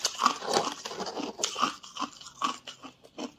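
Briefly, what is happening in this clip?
Hard ice being bitten and chewed close to the microphone: runs of sharp crunches and cracks as the teeth break frost-coated ice chunks, coming in bursts with pauses between bites.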